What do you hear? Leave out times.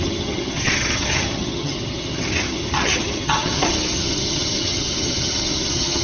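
Assembly-line factory floor noise.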